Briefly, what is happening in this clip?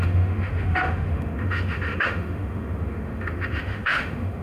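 Kitchen knife slicing squid into rings on a plastic cutting board.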